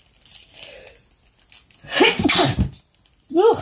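A woman sneezes once, loudly, a little over two seconds in, followed by a short voiced sound.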